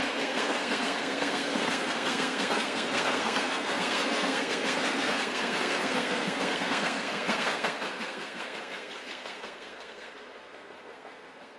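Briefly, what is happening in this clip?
Freight train of open wagons, hauled by an electric locomotive, passing close by with wheels clattering rhythmically over the rail joints.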